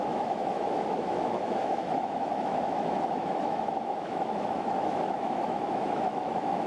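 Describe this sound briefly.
Fast shallow river rushing over rocks, a loud steady rush of whitewater, with two brief dips.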